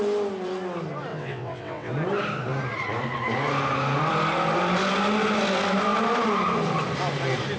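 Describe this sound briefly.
Lada 2101 rally car's engine revving hard, pitch repeatedly climbing and dropping back through gear changes and corners, with tyres squealing as the car slides through the turns.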